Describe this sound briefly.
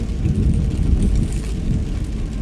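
Car cabin noise while driving on a rain-soaked road: engine and wet tyres in a steady low rumble.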